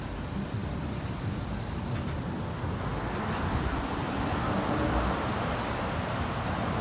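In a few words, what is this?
cricket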